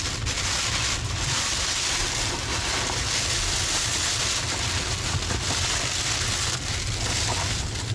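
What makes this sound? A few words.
plastic bag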